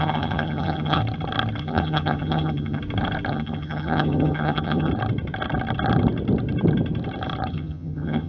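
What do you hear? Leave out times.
Riding noise from a camera moving along a mountain road.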